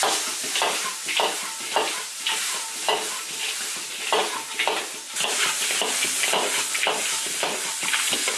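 Duck pieces stir-frying in a large iron wok: a steady sizzle, with the metal ladle scraping and knocking against the wok about twice a second as the food is tossed.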